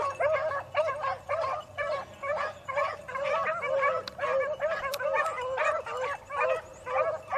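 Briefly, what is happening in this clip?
A pack of beagles baying on a rabbit's track, several hounds' voices overlapping in quick, steady cries.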